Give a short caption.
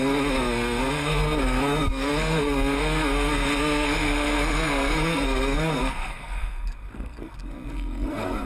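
Dirt bike engine heard from the rider, revving hard and pulling under throttle, its pitch wavering up and down.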